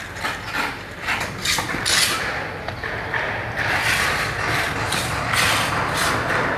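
A thin metal rod stirring gritty sand-cement mortar and water in a glass tumbler: rapid clicking and scraping of grit and metal against the glass. A louder, rougher scraping follows in the second half.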